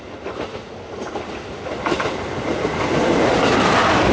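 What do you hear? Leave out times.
KiHa 183 series diesel express train approaching and running through at speed. Its diesel engines and wheels grow loud, with wheels clacking over rail joints as the cars pass.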